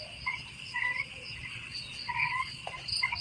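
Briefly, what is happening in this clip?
Frogs calling: many short, faint calls scattered through the whole stretch, some bending briefly in pitch, over a steady high-pitched hum.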